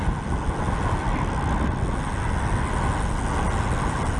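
Steady, loud wind buffeting on the microphone of a camera carried by a road cyclist riding at speed.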